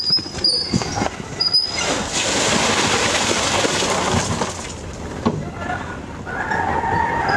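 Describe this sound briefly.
Metal wheelbarrow clanking and squeaking as it is wheeled.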